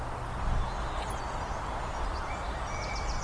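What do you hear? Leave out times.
Songbirds singing.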